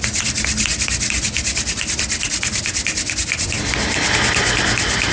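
Body-percussion thunderstorm effects: quick, even clicks of snapping fingers imitating rain over hands rubbed together fast imitating rustling trees. About three and a half seconds in, a hiss of breath blown hard through pursed lips joins in as the wind.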